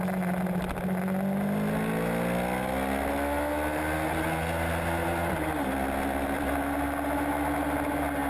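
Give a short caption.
Kawasaki Ninja 650 parallel-twin engine under hard riding.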